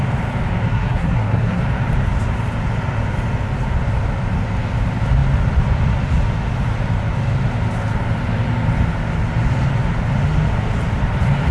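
Uragan multiple rocket launcher trucks (ZIL-135LM chassis, twin V8 petrol engines) running steadily with a low engine hum as they prepare to move out to their firing positions.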